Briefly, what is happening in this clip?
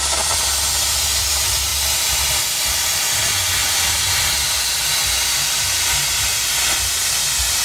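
Pneumatic cutting tool cutting out the rusted sheet-metal cab floor of a 1976 Chevrolet C10 pickup.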